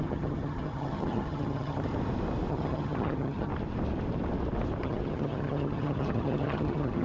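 Wind buffeting the microphone over the steady rumble of a vehicle on the move, with a few faint ticks.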